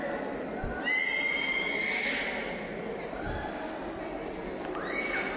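A long high-pitched squealing call starts about half a second in and is the loudest sound; a shorter one follows near the end. Both sit over a steady murmur of people talking in the stone cave hall.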